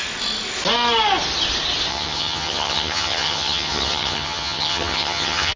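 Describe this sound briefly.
Zoo bird calls.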